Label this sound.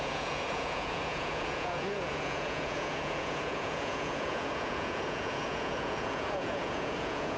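jet engine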